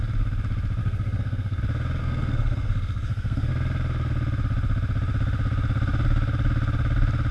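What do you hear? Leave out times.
Kawasaki EN500's parallel-twin engine running at low road speed, its note rising and falling a few times with the throttle.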